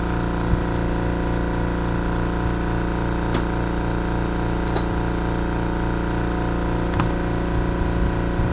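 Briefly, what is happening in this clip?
A steady machine hum made of several steady tones, with a handful of light metal clinks and taps as spark plugs and hand tools are handled on the bench.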